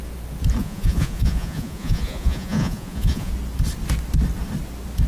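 Stylus writing on a tablet surface: faint, irregular light taps and short scratchy strokes as an equation is handwritten, over a steady low hum.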